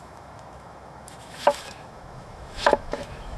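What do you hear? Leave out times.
Large chef's knife chopping a red onion on a wooden cutting board, the blade knocking sharply on the board with each cut. A few scattered chops come first.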